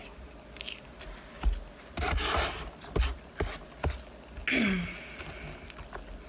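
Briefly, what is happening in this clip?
Metal fork and spoon scraping and clicking against a takeout food container as food is scooped up, with chewing between the clicks.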